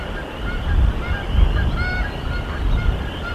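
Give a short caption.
Canada goose at the nest giving a few short, soft honks.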